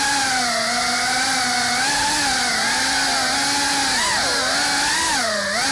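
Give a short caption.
Small FPV quadcopter's brushless motors and propellers whining close to the onboard camera's microphone, the pitch rising and falling with each throttle change.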